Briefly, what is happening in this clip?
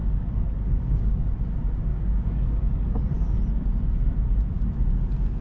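Car driving, a steady low rumble of engine and road noise.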